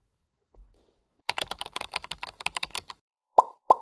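Scattered, brief applause from a few people in a parliament chamber: a quick irregular run of sharp claps lasting about a second and a half. Near the end come two short, sharp pops with a brief ringing tone.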